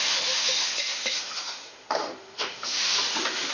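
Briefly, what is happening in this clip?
Food sizzling in a wok while it is stir-fried, with a metal ladle scraping and knocking against the wok many times over the sizzle.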